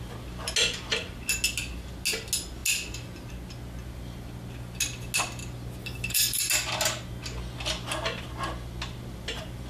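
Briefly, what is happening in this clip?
Light metal clinks and clicks as a steel right-angle bracket, bolt and locking nut are handled while the bolt is worked into the nut, coming in scattered clusters. A faint steady low hum runs underneath.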